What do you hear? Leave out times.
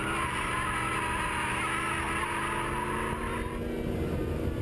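Tyres squealing in a sustained drift over the steady running of a Chevy ZZ4 small-block V8 in a Porsche 914, held at even revs.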